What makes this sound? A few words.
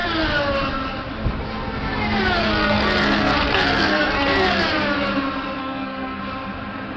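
race car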